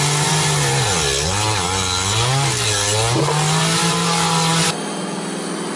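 Two-stroke engine of a two-man gas earth auger running at high revs, its pitch dipping twice under load and recovering. About four and a half seconds in it gives way suddenly to a quieter, steady hum.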